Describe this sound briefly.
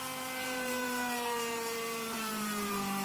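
Handheld electric router running at full speed and cutting wood, a high motor whine whose pitch sags and recovers repeatedly as the bit takes load.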